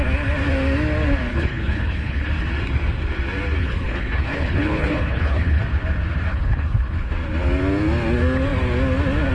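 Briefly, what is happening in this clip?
Single-cylinder two-stroke motocross bike, a 1985 Honda CR250R, at full race pace: the engine revs climb and fall again and again as it accelerates and shifts gear, over a heavy low rumble.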